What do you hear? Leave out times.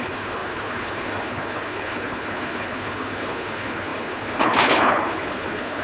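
Hot water bubbling steadily in a small pot of deep-fried tofu pouches (aburaage) having their oil drawn out.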